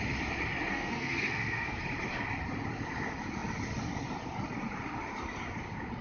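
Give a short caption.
Street traffic.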